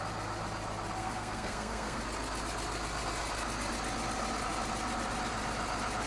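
International DT466 inline-six diesel in an International 4300 truck, idling steadily while it warms up after a cold start.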